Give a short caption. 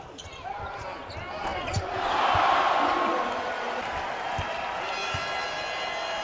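Basketball arena game sound: a steady crowd din with voices, changing abruptly several times as the clips cut between plays.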